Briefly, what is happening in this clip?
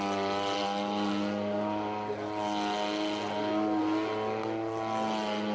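XYZ 50cc two-stroke gasoline engine turning a Xoar 20x8 propeller on a 27% scale CAP 232 radio-controlled plane, running steadily in flight.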